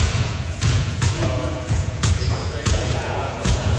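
Basketballs bouncing on a hardwood gym floor: about six irregular thumps, with faint voices between them.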